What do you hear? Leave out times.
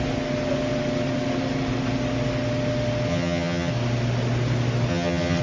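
Steady low machine hum with a few held tones over an even hiss.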